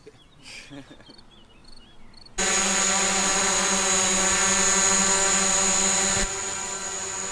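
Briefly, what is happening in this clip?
Quadcopter drone's motors and propellers running steadily: a hum made of many even tones with a high whine on top.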